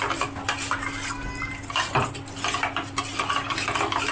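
Metal spoon stirring custard powder into milk in a stainless-steel bowl, rapidly scraping and clinking against the bowl's sides and bottom.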